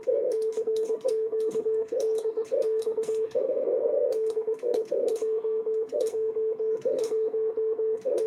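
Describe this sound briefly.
Kenwood TS-890 transceiver sending Morse code (a CQ call): a steady mid-pitched sidetone keyed on and off into dots and dashes, with sharp clicks alongside the keying. In the gaps, band noise hisses through the narrow CW filter.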